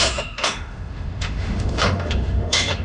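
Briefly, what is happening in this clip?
Metal hardware clicking and clinking as a bolt with washers and a spacer is worked into the lower control arm mount of a steel drop bracket.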